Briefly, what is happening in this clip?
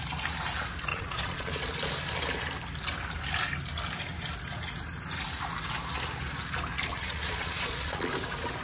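A thin stream of water pouring into a stainless steel bowl of dried black beans, filling it to soak them.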